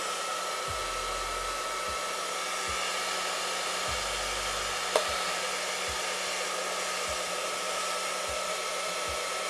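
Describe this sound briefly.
Handheld hair dryer running steadily with a whine over its rush of air, its nozzle blowing into a plastic bottle that holds a twisted lock of hair.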